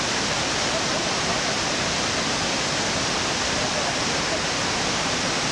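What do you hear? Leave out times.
Iguazu Falls: a great volume of water pouring over the cliffs into the gorge, heard as a loud, steady rush without any break.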